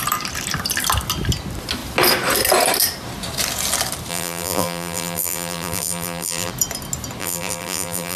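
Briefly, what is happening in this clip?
Dishes and cutlery being handled: light clinks and clatter in several short clusters, with quiet stretches between.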